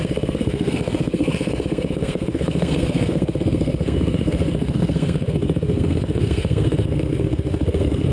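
Dirt bike engine running steadily, heard close from a camera mounted on the bike as it rides up a rough trail.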